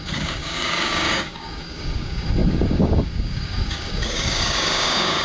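Turning tool cutting a spinning live oak blank on a wood lathe: two stretches of cutting hiss, one near the start and one near the end, over the lathe's steady whine. A low rumble about halfway through is the loudest moment.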